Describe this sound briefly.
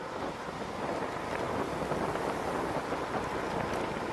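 Steady rush of wind over the microphone mixed with the roll of urethane longboard wheels on asphalt during a fast downhill run.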